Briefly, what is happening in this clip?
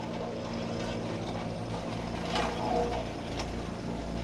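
Diesel engine of heavy construction machinery running steadily.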